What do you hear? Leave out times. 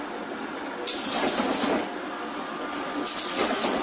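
Corrugated paperboard partition machine running.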